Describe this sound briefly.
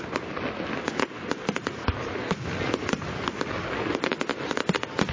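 Fireworks display firing a continuous barrage.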